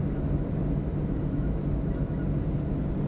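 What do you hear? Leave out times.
Boeing 737-700 cabin noise while the airliner taxis: the CFM56 jet engines running at idle, heard inside the cabin as a steady rush with a low hum.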